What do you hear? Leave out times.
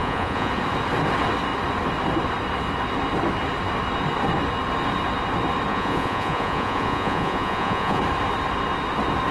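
Interior running sound of a JR East 209 series 3000-subseries electric train with GTO-VVVF inverter control, heard in motor car MoHa 208-3002 under way between stations.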